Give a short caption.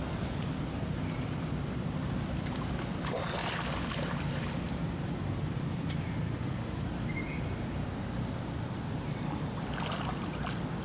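Outdoor ambience: a steady high-pitched insect drone over a low even rumble.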